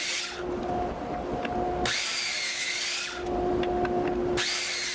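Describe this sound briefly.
DeWalt compound miter saw running, with a steady motor hum.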